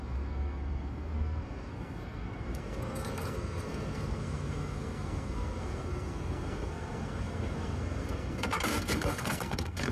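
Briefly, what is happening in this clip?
Steady rumble of street traffic.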